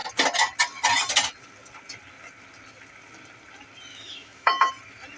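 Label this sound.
kitchen utensils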